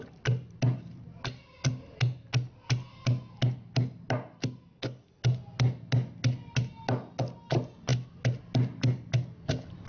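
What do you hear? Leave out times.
Wooden pestle pounding chilies and garlic in a mortar: a few scattered strikes.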